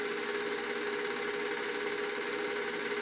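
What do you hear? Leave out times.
A film projector running steadily: a constant motor hum with a fixed whine, unchanged through the whole stretch of film.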